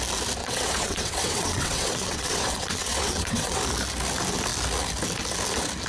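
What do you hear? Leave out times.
Pen scratching on paper as a Hasbro Spirograph's plastic gear is turned round inside its ring, with scattered small plastic clicks.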